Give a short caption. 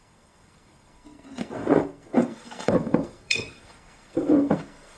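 Glass jars and bottles handled on a wooden countertop: repeated knocks as they are set down and moved, with the rubbing scrape of screw-top lids being turned.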